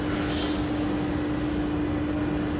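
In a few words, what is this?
welding arc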